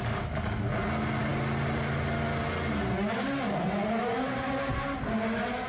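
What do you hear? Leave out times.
Rally car engine held at high revs, loud and steady.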